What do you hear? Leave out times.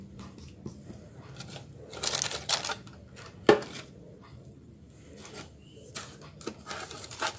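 Baking paper lining a metal baking tin crinkling and rustling as it is handled.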